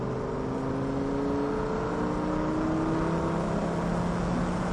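Lamborghini Gallardo's V10 engine accelerating, heard from inside the cabin: its pitch climbs steadily for about three seconds, then holds, over steady road and wind noise.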